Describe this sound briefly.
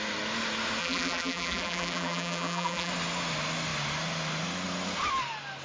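Allis-Chalmers D21 pulling tractor's turbocharged diesel engine running while hooked to the sled.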